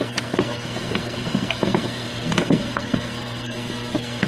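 Fingers pressing and smoothing a vinyl decal onto a snowblower's plastic housing: small, irregular taps and clicks, several a second, over a steady low hum.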